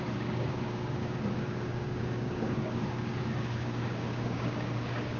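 Steady machine hum of a running reef aquarium's equipment, a constant low drone with a soft even hiss over it.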